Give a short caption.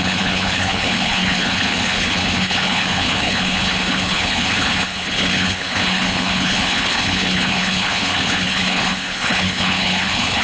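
Cessna O-2A's twin piston engines, front and rear, running hard as the aircraft lifts off and climbs out, heard under heavy wind rush at a wing-mounted camera. A steady low drone.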